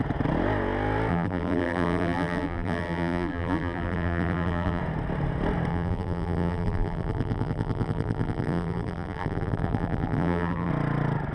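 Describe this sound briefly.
Honda CRF250X dirt bike's single-cylinder four-stroke engine running under load while riding, the revs climbing and dropping repeatedly as the throttle is worked, heard from a helmet-mounted camera.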